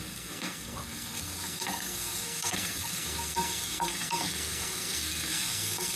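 Green beans frying with onion, garlic and chilli in a stainless steel pan, a steady sizzle, while a wooden spatula stirs them and knocks against the pan a few times, the sharpest knock about two and a half seconds in.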